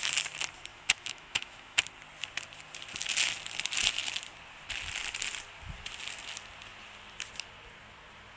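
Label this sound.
plastic wrapper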